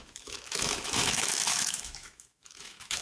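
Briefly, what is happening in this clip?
Parcel packaging being handled and opened, crinkling and rustling in several bursts.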